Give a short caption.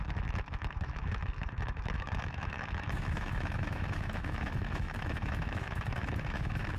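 Motorcycle engine running steadily under way, heard from an on-board camera, with wind buffeting the microphone.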